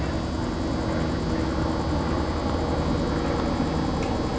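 Steady outdoor background din: an even hiss over a constant low hum, with no distinct events.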